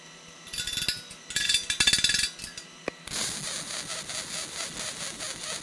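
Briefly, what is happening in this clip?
MIG welding arc on steel sheet, crackling and buzzing steadily as the wire short-circuits into the puddle.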